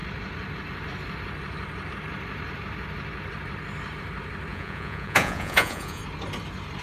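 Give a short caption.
Diesel engine of an International 4700-series tow truck running steadily while the hydraulic wheel lift raises a truck.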